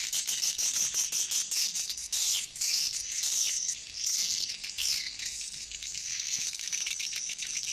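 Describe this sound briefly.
Recorded swiftlet lure call ('suara inap', baby swiftlet sound): a loud, dense, unbroken chatter of high twittering chirps and rapid clicks. It is the kind of call played in swiftlet houses to draw swiftlets in to roost and nest.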